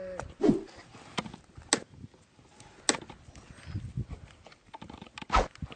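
Donkeys mating: a short pitched animal call breaks off just after the start, followed by a few sharp knocks and thuds of hooves and bodies. The loudest thuds come about half a second in and near the end.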